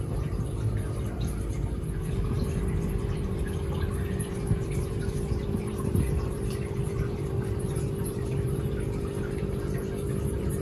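Aquarium water pump running with a steady hum, and water trickling and dripping in the tank.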